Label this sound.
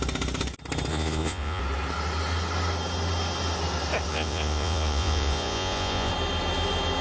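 rock drill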